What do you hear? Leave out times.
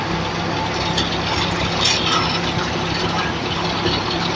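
Interior of a Volvo Eclipse Urban single-deck bus: the diesel engine running with a steady low hum.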